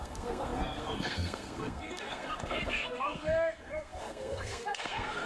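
Voices of spectators and players chattering and calling out, several overlapping at times.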